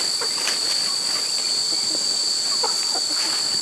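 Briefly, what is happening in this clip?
Insects droning steadily at one high pitch, with a slight waver, while free-ranging chickens scratching in the dug soil give a few soft clucks now and then.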